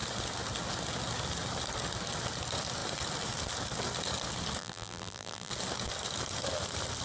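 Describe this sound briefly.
Steaks sizzling on a steel grill grate over a stream of molten lava: a steady crackling hiss with scattered pops.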